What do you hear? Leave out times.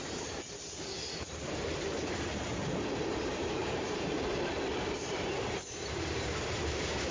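Freight cars of a passing train (covered hoppers, tank cars and gondolas) rolling by at close range: a steady rumble of steel wheels on the rails.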